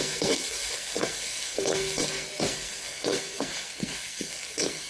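Metal spatula scraping and knocking against a large metal kadai, stirring a frying onion-and-spice masala over a faint sizzle. The strokes come irregularly, a few to a second, and some leave a short metallic ring.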